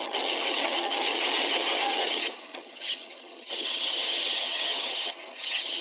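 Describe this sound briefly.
Battle-scene soundtrack: a dense, continuous din of horses and battle noise.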